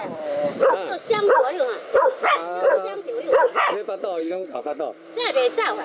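Dogs barking repeatedly, about two short barks a second, in a standoff with a cobra.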